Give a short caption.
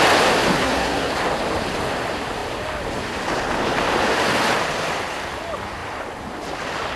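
Small waves breaking and washing onto a sandy beach.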